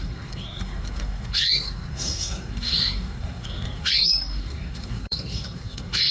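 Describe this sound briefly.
Female canary calling.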